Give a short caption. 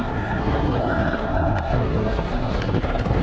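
Wind rushing over the microphone of an open ride vehicle travelling fast along its track, with a steady low rumble.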